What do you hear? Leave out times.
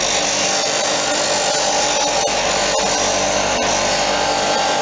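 Angle grinder with a flap disc spinning up and grinding steel with a steady whine.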